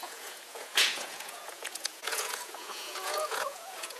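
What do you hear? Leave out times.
Chickens clucking on and off, with scattered sharp clicks and knocks of a knife cutting raw liver on a wooden board.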